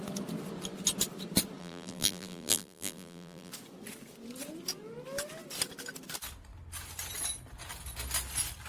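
Metal hand tools (wrenches, screwdrivers and pliers) clinking and clattering against each other as they are handled and packed into a cloth tool bag, played back sped up. There is a brief rising squeak around the middle.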